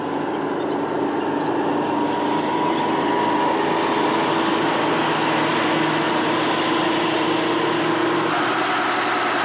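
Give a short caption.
RWF-Plasser mobile flash butt welder's machinery running.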